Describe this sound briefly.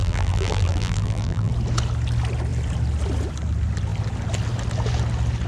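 Water lapping and trickling among rocks at the sea's edge over a steady low rumble, with scattered faint ticks.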